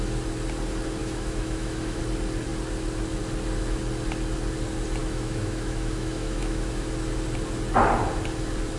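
Steady background hum over a hiss, with several steady tones in it. There is a short noisy rustle about seven and a half seconds in.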